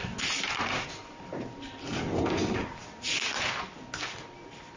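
Pages of a large paper workbook being turned and smoothed down by hand: rustling sweeps of paper in the first second and again a little after three seconds.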